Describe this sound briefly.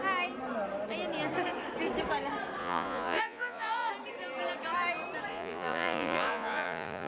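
Chatter of many students' voices talking over one another, with no single clear speaker.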